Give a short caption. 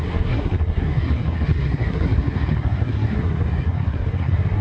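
Motorcycle engine running steadily at road speed, under wind rushing over the microphone.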